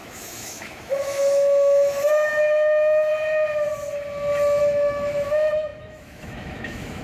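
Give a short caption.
Narrow-gauge steam locomotive puffing steadily as it pulls its train away.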